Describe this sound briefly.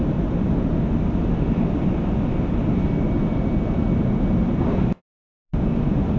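Steady running noise of a Mizuho shinkansen at speed, heard from inside the carriage: a constant rumble and rush with a low hum.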